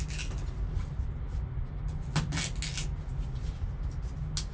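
Folding knife slitting the seal of a cardboard trading-card box, and the box being handled: short scrapes and taps in three brief clusters, over a steady low hum.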